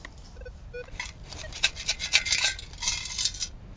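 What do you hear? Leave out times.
Perforated metal sand scoop being shaken to sift out sand.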